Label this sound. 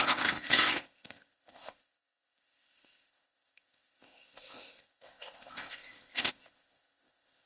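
circuit board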